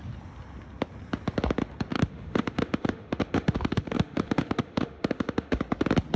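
Aerial fireworks shells bursting: a few loud bangs at the start, a single bang about a second in, then a dense, rapid run of bangs from about two seconds on as several shells go off together.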